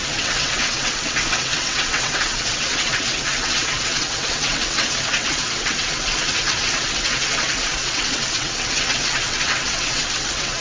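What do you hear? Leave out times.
Small waterfall: a thin stream of water falling down a rock face and splashing steadily.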